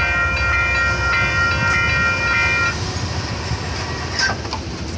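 Railroad grade-crossing bell ringing in a steady rhythm, about two strikes a second, over the low rumble of a passing train; the bell cuts off about three seconds in. A short sharp sound follows a little past four seconds.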